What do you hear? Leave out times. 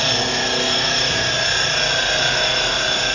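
STL1530 CNC wood turning lathe cutting a wooden spindle: the spindle motor and stepper-driven tool carriage run with a steady mechanical whine of several shifting tones over the hiss of the cutter shaving wood.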